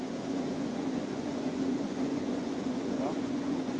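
A steady mechanical hum over an even rushing noise, with a faint voice briefly about three seconds in.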